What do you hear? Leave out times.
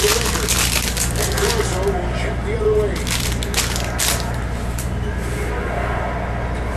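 Clear plastic wrapper on a pack of trading cards crinkling and tearing as it is pulled open by hand.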